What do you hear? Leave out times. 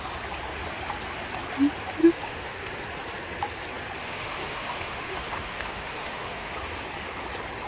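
Shallow creek water flowing and trickling steadily over stones and roots.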